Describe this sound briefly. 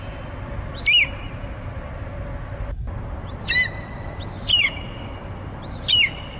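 Eagle calls: six short, high, downward-sweeping cries.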